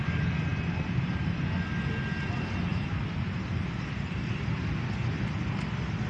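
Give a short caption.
Steady low engine rumble from distant vehicles, with faint thin tones that come and go.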